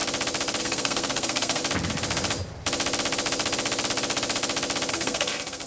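Sustained rapid machine-gun fire in long bursts, with a short break a little under two and a half seconds in.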